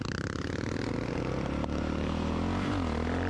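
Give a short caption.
Yamaha Raptor 660 ATV's single-cylinder four-stroke engine running under way, its pitch rising and falling as it is throttled on and off.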